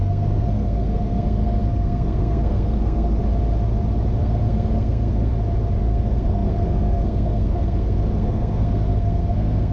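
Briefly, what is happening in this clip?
Cessna 172N's four-cylinder Lycoming engine and propeller droning steadily in flight, heard from inside the cockpit with the rush of air over the airframe.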